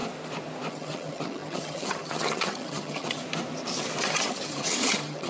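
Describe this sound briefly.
Home printer running a print job.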